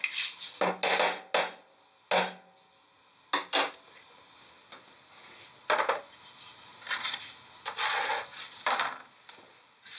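A wooden higashi mould knocked on the work table in a quick run of sharp wooden knocks to loosen and release the pressed sugar sweets, with one more knock about five and a half seconds in. After that come softer scraping and rubbing sounds as the dry sugar pieces are handled on a tray.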